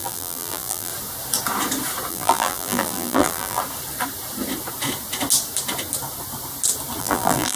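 Irregular small plastic clicks and taps as fingers work cable connectors and plastic parts loose inside a laptop's opened case. They start about a second in, with the sharpest near the middle and a quick cluster near the end.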